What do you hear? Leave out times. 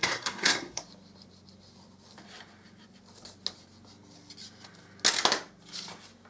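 Card and craft items being handled on a table: scattered small clicks and taps.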